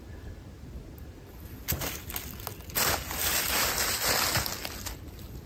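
Rubber boots stepping on dry fallen leaves, rustling and crunching, starting about one and a half seconds in.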